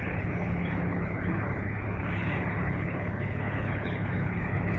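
A steady low drone of a running engine, an even hum that does not rise or fall.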